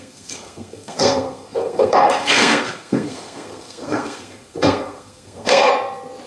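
Steel clevis pin and hydraulic cylinder clevis clanking and scraping as they are worked into line by hand: about six irregular metal knocks and short scrapes, the loudest near the end with a brief ring.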